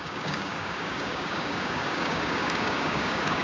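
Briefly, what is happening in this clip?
Steady road and wind noise of a car travelling at highway speed, heard from inside the car.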